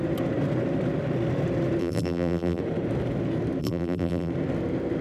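Vehicle driving on a gravel road, heard from inside the cab: a steady engine and tyre noise, with the engine note easing slightly lower and a few light ticks.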